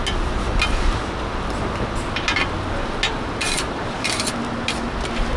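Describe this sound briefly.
Metal spatulas clinking and scraping against a flat steel griddle as pancakes are lifted and turned, a string of irregular sharp clinks over a low steady rumble.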